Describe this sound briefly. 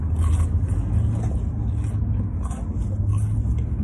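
Close-miked chewing of fried food, a few faint soft crunches and mouth sounds, over a steady low hum inside a car.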